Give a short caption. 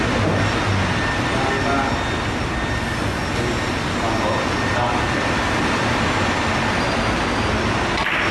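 Carom billiard balls being struck with a cue and clicking against each other, heard as a few sharp, isolated clicks.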